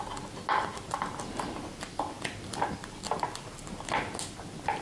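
Fingers firmly pressing down and smoothing black cloth tape folded around plastic wire connectors: a scatter of light, irregular taps and crinkles.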